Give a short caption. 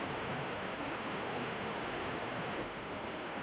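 Plasma arc from a 100 A CNC plasma cutter's torch cutting sheet metal.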